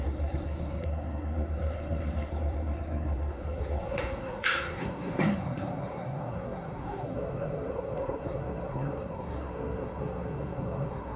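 Handling noises from removing the inlet filter of a shower water heater: a low rumble that stops about three and a half seconds in, then a sharp click about four and a half seconds in and a smaller one just after. A faint steady hum follows.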